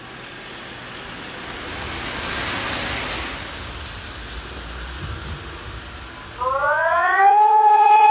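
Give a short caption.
Mobile siren on a fire brigade van sounding the Swiss general-alarm signal in a siren test.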